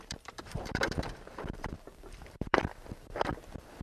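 Irregular knocks and rattles of a landing net holding a small, just-landed pike being handled against the bottom of a small boat, with the loudest knock a little before three seconds in.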